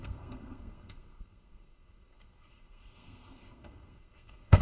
Sound effects > Objects / House appliances
Rolling Drawer 01
drawer, dresser, open